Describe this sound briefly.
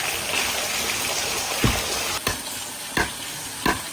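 Chopping into a log by hand.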